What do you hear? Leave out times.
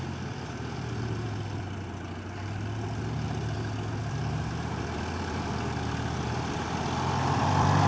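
Sonalika DI 740 III tractor's diesel engine running steadily as it works through a flooded paddy field toward the listener, getting gradually louder.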